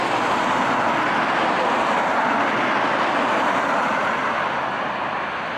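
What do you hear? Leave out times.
Road traffic.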